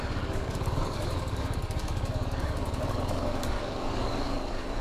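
Single-cylinder motorcycle engine running under throttle as the bike is ridden off-road, with a steady rapid pulsing and a few light knocks from the trail.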